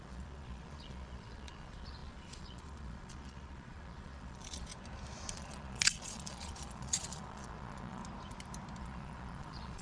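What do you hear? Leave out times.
A steel chain clinking and jangling as it is handled, with a few sharp metallic clicks.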